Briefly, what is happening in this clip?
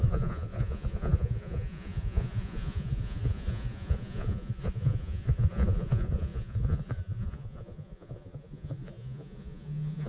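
Toyota Tacoma driving on a gravel dirt road: a steady low engine hum and tyre rumble with a crackle of gravel under the tyres, and wind buffeting a microphone mounted outside on the truck.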